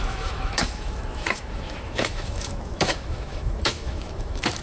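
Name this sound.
pickaxe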